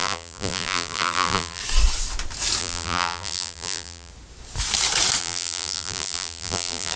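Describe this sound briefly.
Hands handling a stack of Magic cards and crinkling empty foil booster-pack wrappers.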